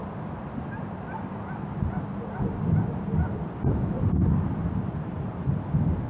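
Distant ammunition-depot explosions: a low continuous rumble, then a sharp bang about three and a half seconds in, followed by several rolling booms.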